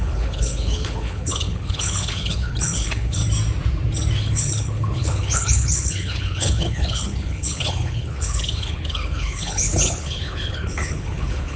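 Finch nestlings begging in the nest: a rapid run of thin, high chirps, a few rising sharply, over a low steady hum.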